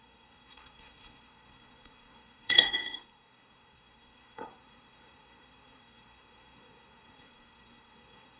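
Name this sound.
spoon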